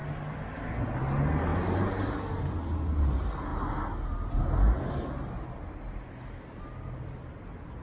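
A motor vehicle passing close by on the street, its engine and tyre noise swelling and then fading. There is a brief low thump at its loudest point, about four and a half seconds in.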